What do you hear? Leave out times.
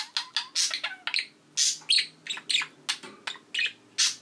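Pet budgerigars chirping and clicking.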